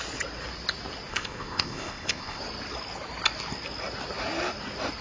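Insects, crickets or similar, trilling steadily in a thin high pitch, with a few sharp, irregular clicks scattered over it.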